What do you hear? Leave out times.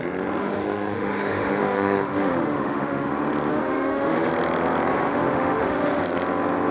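Kart cross buggy's Citroën 2CV 602 cc air-cooled flat-twin engine at racing speed, heard from the cockpit. The revs climb and fall again and again as the throttle is opened on the straights and lifted for the corners.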